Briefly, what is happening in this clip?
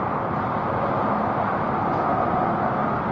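Steady, even roar of outdoor urban background noise, traffic-like, with no rise or fall.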